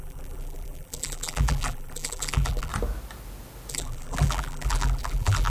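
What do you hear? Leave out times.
Typing on a computer keyboard: quick runs of key clicks in several short bursts with pauses between them, over a steady low hum.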